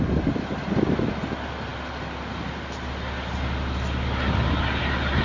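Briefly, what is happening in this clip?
Caterpillar 3126 diesel engine of a digger derrick truck running steadily, with gusts of wind buffeting the microphone.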